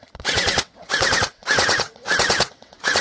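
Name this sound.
gel blaster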